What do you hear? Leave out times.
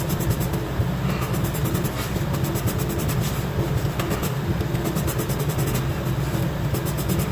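Pencil scratching on sketchbook paper in runs of quick hatching strokes, over a steady low hum.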